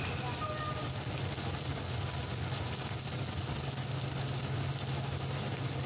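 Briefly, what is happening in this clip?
Pork belly slices sizzling and crackling steadily in hot oil in a wok, over a steady low hum.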